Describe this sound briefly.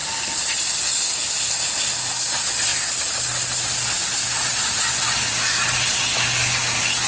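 Steady hiss of a water spray rinsing degreaser off an engine, with a low hum coming and going underneath.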